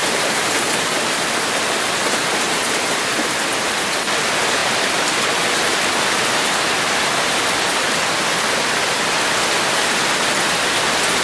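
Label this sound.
rain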